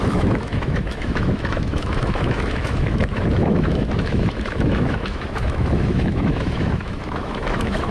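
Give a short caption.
Mountain bike rolling fast down a dirt forest trail: tyre noise over the dirt, with frequent small clicks and rattles from the bike. Wind buffets the microphone with a low rumble throughout.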